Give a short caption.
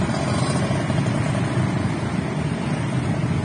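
Passenger train's last cars rolling over a level crossing.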